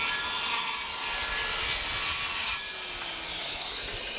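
DeWalt corded circular saw ripping a thin strip off a wooden board, with loud blade-in-wood cutting noise. The cut ends a little over halfway in, and the blade's whine falls away as the motor spins down.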